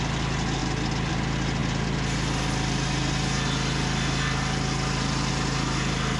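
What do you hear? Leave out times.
Vanguard 18 hp V-twin engine of a Lucas Mill 618 swing-blade sawmill running steadily, its circular blade ripping a board from a lodgepole pine log.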